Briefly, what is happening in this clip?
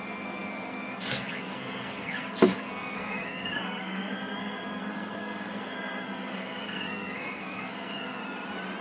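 Pen plotter's stepper motors whining as the pen draws a circle: two tones glide up and down in arcs and cross each other as the two axes speed up and slow down in turn. Before the circle starts there is a steady high tone.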